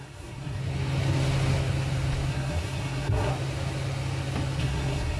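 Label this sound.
hum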